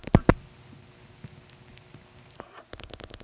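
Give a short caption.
Telephone line of a 1977 XY switching office: two bursts of rapid clicking with a sharp click in each as dialed digits step the switches.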